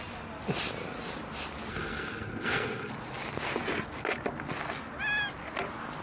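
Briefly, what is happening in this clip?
Domestic cats meowing.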